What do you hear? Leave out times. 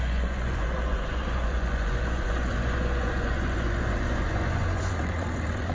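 Heavy diesel engine of earthmoving machinery running steadily, its low rumble swelling and easing at times.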